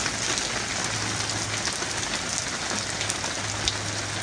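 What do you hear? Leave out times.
Heavy rain pouring steadily onto a paved driveway and road, with scattered sharper drop ticks close by.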